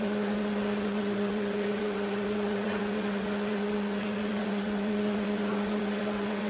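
Steady hum of large electric fans making wind for model sailboats, with a constant low tone and a tone an octave above it over an even whirring hiss.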